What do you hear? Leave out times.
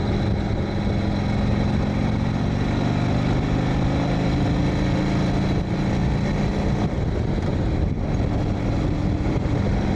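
Harley-Davidson Sportster 1000 Ironhead's air-cooled V-twin running at road speed, under a heavy rush of wind noise.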